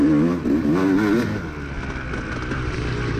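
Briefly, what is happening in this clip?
Off-road dirt bike engine revving up and falling back over and over as the throttle is opened and closed, with knocks and clatter from the bike over rough ground.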